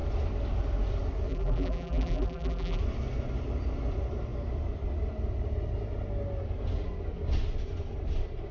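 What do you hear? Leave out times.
Volvo B9TL Wright Gemini double-decker bus on the move, heard from the upper deck: its six-cylinder diesel engine and road noise make a steady low rumble.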